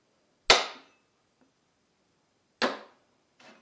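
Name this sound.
magnets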